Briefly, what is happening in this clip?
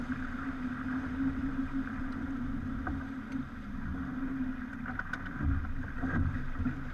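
Pogo 30 yacht under way.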